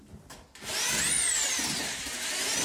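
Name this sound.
drill mixer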